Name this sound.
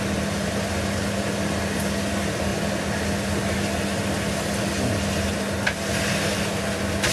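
frying steak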